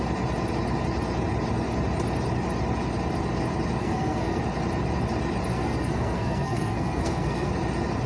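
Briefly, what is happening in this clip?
Steady engine and road noise of a vehicle cruising along a paved highway, heard from inside the cabin.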